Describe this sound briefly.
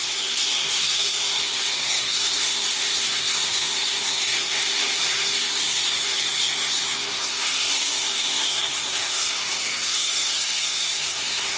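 Handheld angle grinder grinding steel: a steady high whine with a gritty rasping edge that runs on without a break.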